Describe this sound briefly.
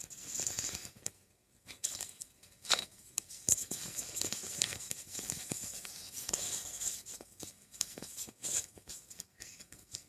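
Irregular rustling and scraping with scattered sharp clicks.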